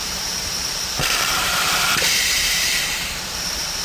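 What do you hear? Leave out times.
Steady hiss of an old film soundtrack.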